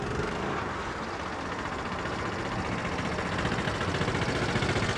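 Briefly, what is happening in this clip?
Road traffic going by: the engines of cars, motorbikes and auto-rickshaws on the avenue.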